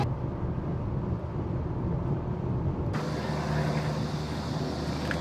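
Steady vehicle rumble. It is muffled engine and road noise at first, then about three seconds in it changes suddenly to a brighter steady outdoor noise with a low drone.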